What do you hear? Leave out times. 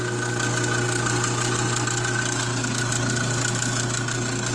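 Repurposed garage door opener's geared-down motor running steadily, turning the paddles of an empty meat mixer through a chain drive: a constant low hum.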